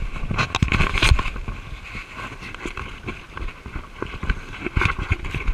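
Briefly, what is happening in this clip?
Lake water splashing and slapping against a handheld action camera held at the surface by a swimmer.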